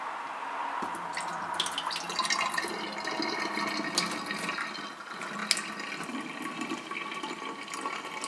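Soaking water pouring out of a tilted stainless saucepan of chickpeas into a stainless steel sink as the chickpeas are drained, with a few light clicks along the way.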